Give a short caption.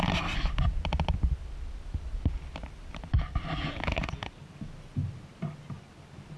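Kayak paddle strokes splashing and dripping in calm water.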